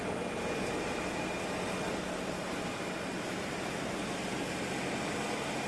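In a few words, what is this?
aircraft engine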